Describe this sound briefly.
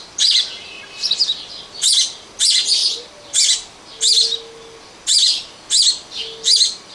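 House sparrows chirping at a nest box while an adult feeds its nestlings.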